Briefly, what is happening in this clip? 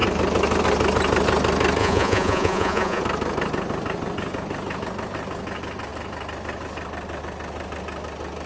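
Small McCormick D-430 tractor's diesel engine idling with the PTO engaged, driving a Heurebell HR462 rotary hay tedder that runs quietly.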